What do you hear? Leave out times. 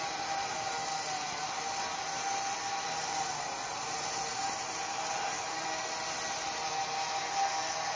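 Belt grinder running with a steady motor whine while a wooden knife handle is held against the sanding belt, giving a continuous gritty hiss of abrasive on wood. The hiss swells and eases several times.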